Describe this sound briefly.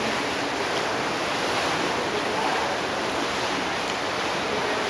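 Hot tub jets churning the water: a steady rushing.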